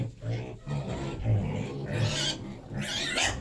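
Domestic piglets grunting in their pen, with two short, louder noisy bursts about one and a half and two and a half seconds in.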